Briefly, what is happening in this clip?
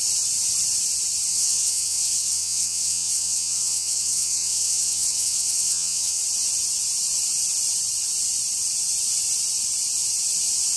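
A dense summer chorus of cicadas.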